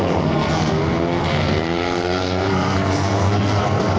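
Several kart cross racing karts' engines running at high revs as they race past on a dirt track, with the engine pitches rising and falling in the middle as karts pass by.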